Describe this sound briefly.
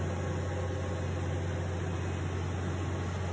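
Cummins KTA19 six-cylinder turbocharged diesel engine of a 400 kW generator set running at a steady speed: a deep, even drone.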